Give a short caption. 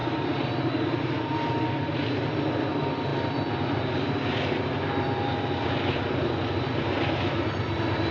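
Diesel-electric freight locomotives under heavy load, hauling a loaded coal train up a mountain grade. Their engines make a steady drone, with faint high steady tones over it.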